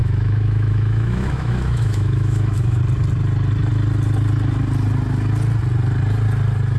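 Vehicle engine running loud and steady close by, its pitch wavering briefly between one and two seconds in.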